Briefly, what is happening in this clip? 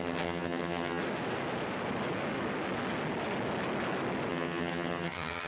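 Floodwater bursting into a coal mine.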